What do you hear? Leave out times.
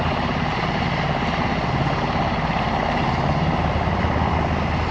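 Steady low engine drone with a crowd murmuring.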